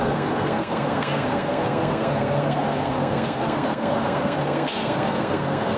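Samgyeopsal pork belly sizzling on a tabletop grill, with a few knocks and clinks of utensils.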